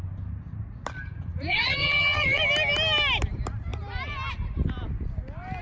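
A baseball bat hitting the ball: one sharp hit with a brief ring, followed about half a second later by a loud, long, high-pitched yell from the crowd.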